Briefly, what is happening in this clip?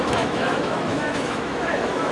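Metal spatulas scraping and tapping on the steel cold plate of a rolled ice cream machine as the frozen ice cream layer is scored.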